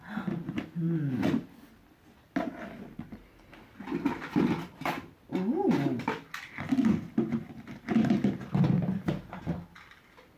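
Wordless vocal sounds, repeated rising-and-falling calls with a short pause about two seconds in, mixed with light clicks and knocks of a plastic bucket lid being handled.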